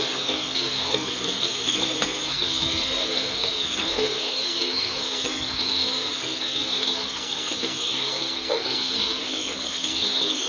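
Electric power tool running steadily with a high-pitched motor whine that wavers and dips slightly as it is worked, over a steady low hum.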